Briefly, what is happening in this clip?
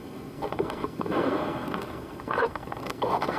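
Felt-tip marker scraping across a whiteboard in short, uneven strokes as words are written, with small taps of the tip against the board.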